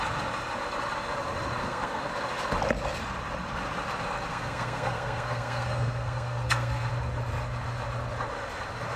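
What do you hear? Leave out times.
Seamless gutter machine running, roll-forming a long length of metal gutter.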